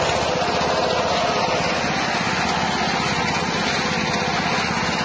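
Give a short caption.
Small 6.5 hp petrol engine running steadily at speed, driving a bark-shredding machine, with a fast even engine pulse.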